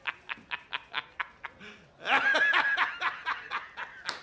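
A man laughing hard in rapid 'ha-ha-ha' bursts, about four or five a second, swelling into a louder, longer peal a little over one and a half seconds in, then trailing off.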